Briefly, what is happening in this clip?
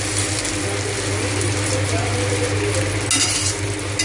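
Hot tempering oil with mustard seeds, dried red chillies and curry leaves sizzling in a steel pan and being poured over curd, with a spoon scraping and a few sharp metal knocks, over a steady low hum.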